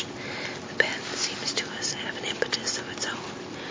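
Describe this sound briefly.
A person whispering, reading a book aloud in a soft ASMR whisper with sharp sibilant hisses.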